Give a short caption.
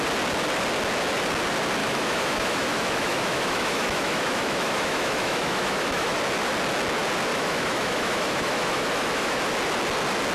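A flood-swollen river rushing, a loud, steady roar of turbulent brown water.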